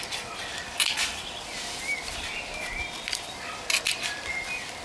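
Hand secateurs snipping a thorny rose pruning into short pieces: a handful of sharp, crisp clicks at uneven intervals, with two cuts in quick succession near the end.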